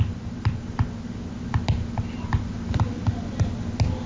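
A stylus tip clicking on a tablet's glass screen as words are handwritten: faint, irregular taps, a few a second, over a low steady hum.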